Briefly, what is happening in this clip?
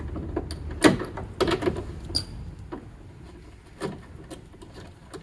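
Socket ratchet clicking as it loosens a 10 mm bolt.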